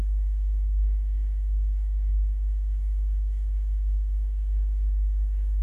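A steady low electrical hum, mains hum on the sound system, with nothing else heard over it.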